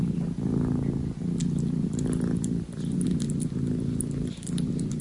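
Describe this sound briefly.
Mother cat purring close by as her newborn kittens nurse, a low rumble that swells and fades with each breath.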